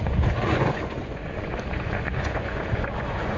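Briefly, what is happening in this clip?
Mountain bike ridden on a dirt trail: wind buffeting the camera microphone over the steady rumble of the tyres on rough ground, with scattered knocks and rattles.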